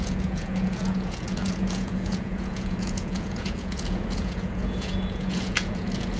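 Crinkling and rustling of a small white wrapper packet being unfolded by hand, in short scattered crackles over a steady low hum.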